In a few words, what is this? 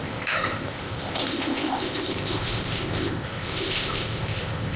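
surf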